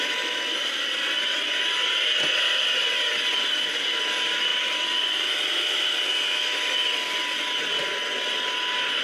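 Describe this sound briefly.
Ultenic U11 Pro cordless stick vacuum running steadily, a high motor whine over a rushing airflow hiss.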